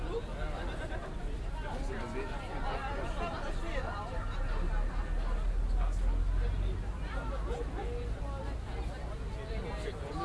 cologne, altstadt, rheinufer, schiffsanlegestelle
soundmap: cologne/ nrw
altstadt, rheinufer, internationale touristen und schulklassen an der anlegestelle der K/D Schiffahrtslinie
project: social ambiences/ listen to the people - in & outdoor nearfield recording